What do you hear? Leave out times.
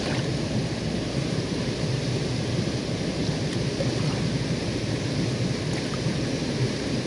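Shallow water rushing steadily over sand and pebbles, a low, even wash with a few faint ticks.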